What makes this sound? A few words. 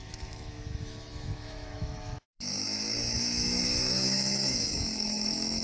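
model airplane engine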